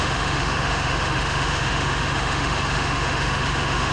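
Valmet 359D tractor's diesel engine idling steadily.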